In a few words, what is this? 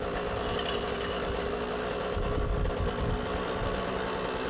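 motorcycle engine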